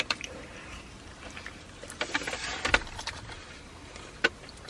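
Low steady hum inside a car, with small mouth clicks and chewing from people eating chicken sandwiches, and a short paper-wrapper rustle about two seconds in.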